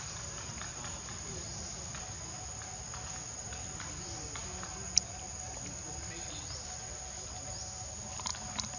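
Steady high-pitched insect chorus over a low rumbling background, with one sharp click about five seconds in.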